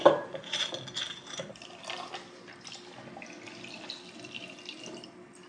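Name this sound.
drink pouring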